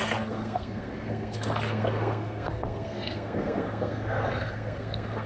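A hooked smallmouth bass splashing at the surface beside the shore rocks as it is landed, with a splash at the start followed by lighter water sounds and a few sharp clicks.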